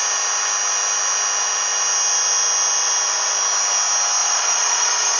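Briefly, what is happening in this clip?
Bench-top regenerative acceleration generator, a ReGenX replica, running with its motor-driven rotor spinning at steady speed and both regen output coils loaded: a continuous, even, high-pitched whine.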